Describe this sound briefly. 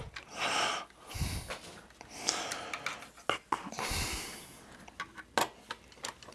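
Heavy breathing close to the microphone, with several breath puffs blowing onto it. A few light sharp clicks come from the CPU heatsink-fan being handled and set onto the motherboard.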